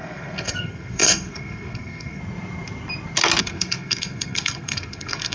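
A sharp click about a second in, then from about three seconds in a run of quick metallic clinks and taps: a spark plug spanner being worked on the spark plug of a Honda Supra 100 engine as the plug is unscrewed to check for spark.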